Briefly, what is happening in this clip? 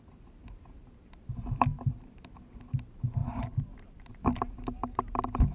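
Muffled knocks and splashing heard through a GoPro's sealed dive housing on a pole held at the sea surface.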